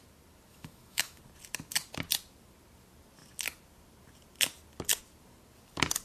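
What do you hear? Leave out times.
Blue dust-removal sticker being dabbed onto and lifted off a phone's glass outer screen to pick up dust: a dozen or so short sharp clicks at uneven intervals.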